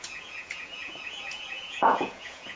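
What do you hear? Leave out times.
Steady, rapid high-pitched chirping in the background.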